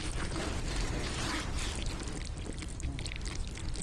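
Hands smearing marinade over raw lamb ribs: faint, scattered wet squelching and small clicks over a low rumble.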